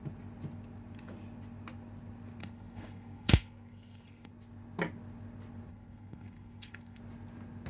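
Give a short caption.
Scattered clicks and light knocks of a Philips hair dryer's plastic housing being handled and prised open.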